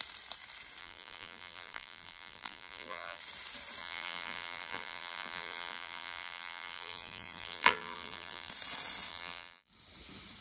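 Potatoes in a cast-iron pan and pork neck steaks sizzling on a hot steel fire-plate grill, with a metal spatula scraping and turning the potatoes. A single sharp metallic clank about seven and a half seconds in, and the sound drops out for a moment near the end.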